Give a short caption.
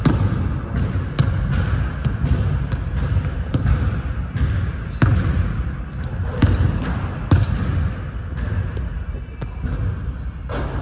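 A basketball bouncing on a hardwood gym floor.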